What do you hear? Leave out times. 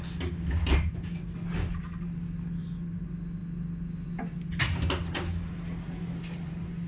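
Alstom Citadis 402 tram standing still with a steady low hum from its onboard equipment. Several short knocks and clunks are heard.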